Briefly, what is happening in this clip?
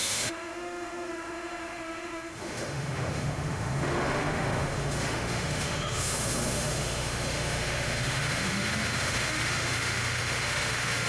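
Rubber-tyred MP59 Paris Métro train running into the station and braking, its pitch falling.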